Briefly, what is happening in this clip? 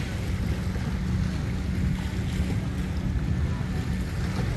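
Wind buffeting the microphone over water lapping at the dock.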